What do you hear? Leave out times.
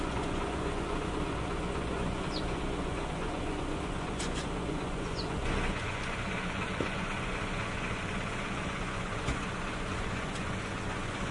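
An engine idling steadily.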